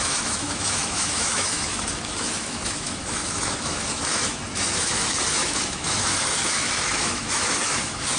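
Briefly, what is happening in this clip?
Crinkling and rustling of white wrapping being pulled off a glass wine cup by hand, with many small crackles.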